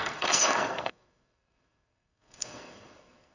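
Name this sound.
metal lathe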